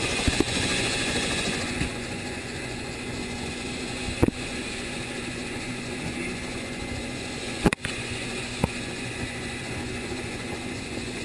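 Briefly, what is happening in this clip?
Ka-27 Helix helicopter running on a ship's deck: steady, loud noise of its coaxial rotors and twin turboshaft engines.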